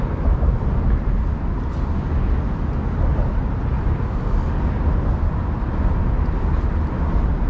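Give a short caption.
Steady city traffic noise heard from the bridge walkway: a continuous deep rumble of vehicles, with no breaks.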